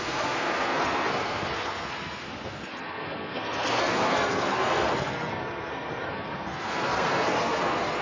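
Small sea waves breaking and washing up onto a pebble shore: three surges about three seconds apart, each swelling and then ebbing away.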